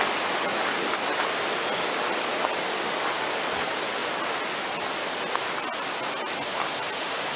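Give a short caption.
Rocky mountain creek rushing steadily over boulders and riffles.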